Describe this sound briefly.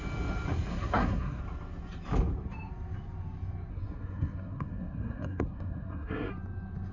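Doors of a Tobu 6050 series train closing.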